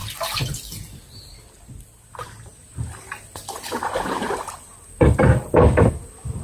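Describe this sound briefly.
Water sloshing and splashing in irregular bursts.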